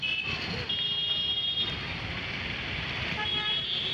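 Street traffic rumbling by, with vehicle horns tooting several times. The longest toot lasts about a second, and another comes near the end.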